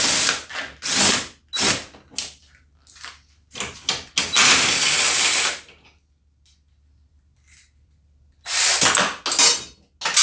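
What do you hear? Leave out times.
Cordless drill with a socket spinning out 10 mm bolts in short bursts.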